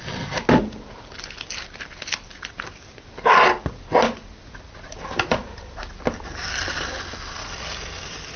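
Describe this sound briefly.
Masking tape being peeled off a cardboard rocket body tube along the edges of freshly laid epoxy fin fillets.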